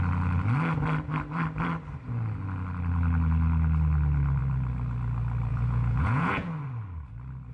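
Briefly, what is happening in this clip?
BMW F85 X5 M's twin-turbo V8 through a Fi valvetronic cat-back exhaust with catless downpipes, revved while parked: deep and very loud.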